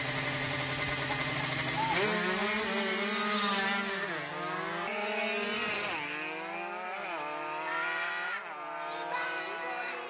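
Drag-racing motorcycle engine held at steady high revs at the start line, then launching and accelerating hard. Its pitch climbs and drops back at each of several gear changes.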